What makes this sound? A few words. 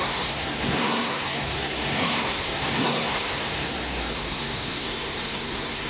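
car engine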